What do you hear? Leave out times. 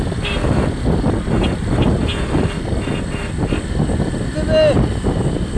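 Motorcycle engine running steadily while riding, with road rumble and wind noise on the on-board microphone.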